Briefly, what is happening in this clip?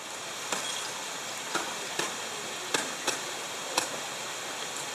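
Ice climbing tools and crampons striking a frozen waterfall: about a dozen sharp, irregular knocks as the climber swings the tool and kicks in, over a steady hiss.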